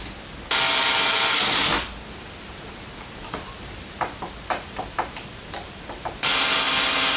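Ryobi cordless drill-driver run in short trigger bursts, driving screws into a stack of steel toolpost blocks. There is a brief blip, then a steady run of about a second and a half that strains louder as the screw tightens, a few light metallic clicks as the parts are handled, and a second run of about two seconds near the end.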